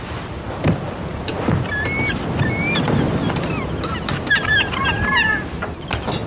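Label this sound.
bird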